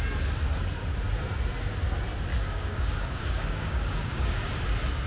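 Outdoor street noise: a loud, uneven low rumble, with faint voices in the background.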